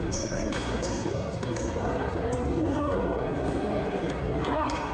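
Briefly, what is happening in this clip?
Badminton rally: a few sharp racket strikes on the shuttlecock and shoes squeaking on the court floor. A chatter of voices echoes in the large hall behind it.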